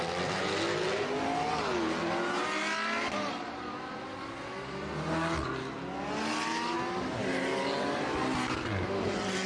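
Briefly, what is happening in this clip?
Several high-performance sports car engines accelerating together on a race track, each revving up and shifting gear again and again, so that many rising notes overlap and break off.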